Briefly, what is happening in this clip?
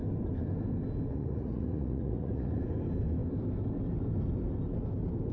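Steady low rumble of a car driving along the road: tyre and wind noise from the moving vehicle, without a break or change.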